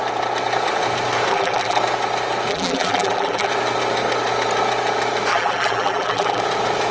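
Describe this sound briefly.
Drill press running steadily, its twist bit boring into a steel part.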